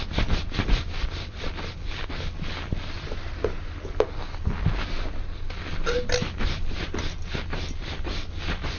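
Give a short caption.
Wire scalp massager's thin metal prongs rubbed and drawn through a mannequin's wig hair close to the microphone.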